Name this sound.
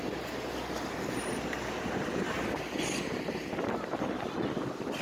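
ferry engine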